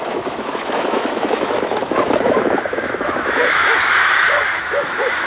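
A rookery: many rooks cawing at once in a dense, harsh chorus, with a few single caws standing out near the end.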